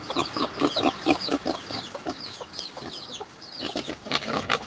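Chickens clucking: a rapid run of short calls, with many high, quick chirps over them.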